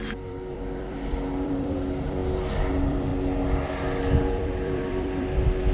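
A steady engine drone holding several constant tones, with a low rumble beneath it that swells near the end.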